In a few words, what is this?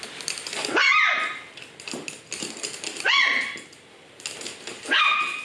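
dog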